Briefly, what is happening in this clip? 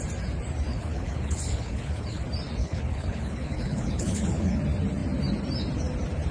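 Wild birds chirping a few times in short high calls over a steady low rumble.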